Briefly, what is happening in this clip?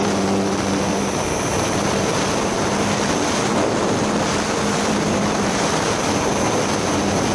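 Wind rushing over the microphone of a camera riding on a flying model aircraft.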